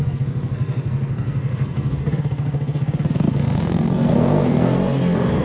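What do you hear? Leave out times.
Motorcycle engine running at a steady pace.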